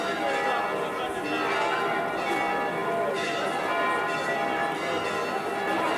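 Church bells pealing continuously, many overlapping bell tones, rung for the patron saint's procession returning to the church.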